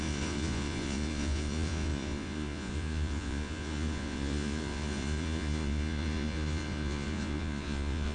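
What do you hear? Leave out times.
Freight train of container flatcars rolling past: a steady rumble of wheels on rail with clicks and clatter over the joints.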